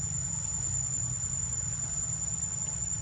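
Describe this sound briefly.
Insects buzzing in a steady high drone over a constant low rumble.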